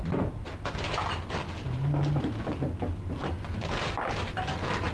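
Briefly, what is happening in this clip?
Irregular knocks, taps and clatter of objects being handled over a faint steady low hum.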